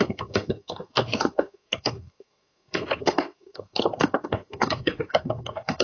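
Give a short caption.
Typing on a computer keyboard.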